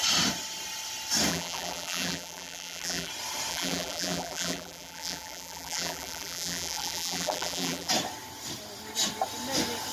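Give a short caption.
Steam locomotive 01 180, a two-cylinder BR 01 Pacific, starting away: a hiss of steam.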